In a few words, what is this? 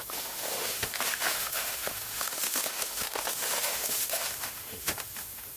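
dry leaves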